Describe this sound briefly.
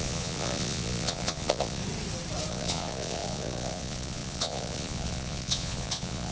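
Rice sizzling in a large wok while a metal ladle stirs and scrapes it, striking the pan with a handful of sharp clinks.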